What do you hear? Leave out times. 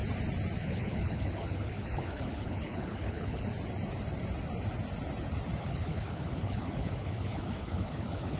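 Stagnant rainwater rushing and churning through a channel cut in the beach sand as it drains into the sea, a steady loud rush mixed with breaking surf.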